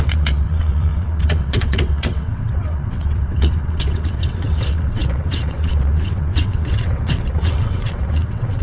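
Screwdriver turning the mounting bolts of a bolt-in three-phase breaker: irregular small metallic clicks and ticks as the tip works in the bolt heads, heaviest about one and a half seconds in, over a steady low hum.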